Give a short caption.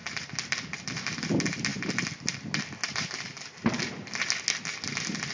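Fireworks going off: a dense, continuous crackling of many small pops, broken by a few sharper bangs.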